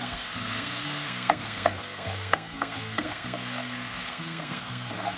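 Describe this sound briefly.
Sliced champignon mushrooms sizzling as they fry in a pan, stirred with a wooden spatula that clicks against the pan several times.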